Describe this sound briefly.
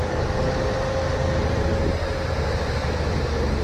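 Ski-Doo Skandic 900 ACE snowmobile running under way, a steady drone of engine and track with wind on the microphone.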